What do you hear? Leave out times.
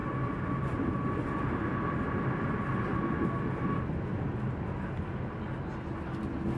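Konstal 102Na tram running, heard from inside the car: a steady rumble of wheels on the rails under a motor and gear whine.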